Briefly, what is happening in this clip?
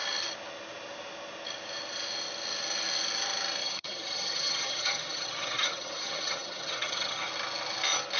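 Wood lathe running steadily while a turning gouge cuts a spinning Golden Cypress spindle, a scraping, shaving sound of steel on wood.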